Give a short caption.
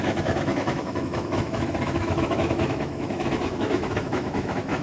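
Handheld butane torch flame burning with a steady hiss while it is passed over wet acrylic pour paint to bring up cells.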